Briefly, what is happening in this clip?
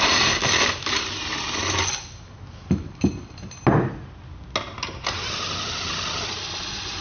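Foam run-flat blocks and steel spreader plates being worked into an ATV tire by hand: several bursts of scraping and rubbing, with a few sharp knocks.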